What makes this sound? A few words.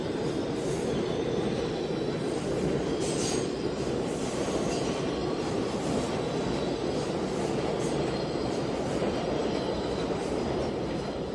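subway train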